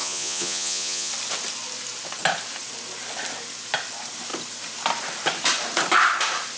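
Pork chops frying in hot oil with a steady sizzle. Several sharp knocks and clatters in the second half, the loudest about a second before the end.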